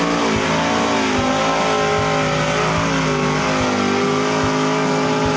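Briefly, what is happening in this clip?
Pickup truck engine revving hard at high rpm, its pitch wavering up and down.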